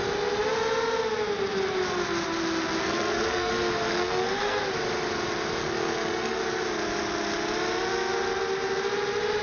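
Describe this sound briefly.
Brushless RCX motors and propellers of a 240-size FPV racing drone whining, recorded from the drone's own onboard camera. The pitch wavers up and down continuously as the throttle changes, with the motors' slightly different notes heard together over a rush of prop wash.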